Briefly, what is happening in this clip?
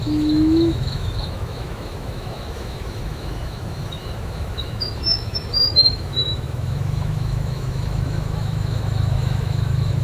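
Rural ambience: a steady high-pitched insect trill throughout.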